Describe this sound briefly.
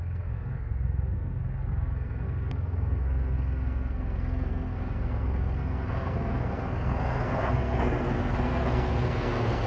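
A formation of about nine RAF Puma helicopters flying over, with the low beat of their rotors throughout.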